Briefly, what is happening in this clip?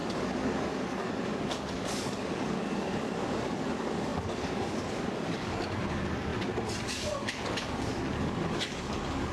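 Automated side-loader garbage truck working close by: the diesel engine and hydraulics run loudly and steadily, with scattered clanks and bangs as the mechanical arm grabs, lifts and dumps the plastic trash cans.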